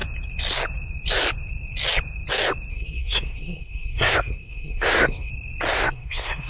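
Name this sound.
owl chick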